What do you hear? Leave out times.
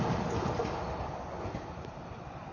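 Vande Bharat Express train passing close by at high speed: a loud, steady rush of wheel-on-rail and wind noise.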